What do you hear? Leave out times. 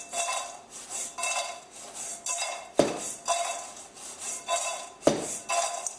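Seasoned fries being tossed in a stainless steel mixing bowl.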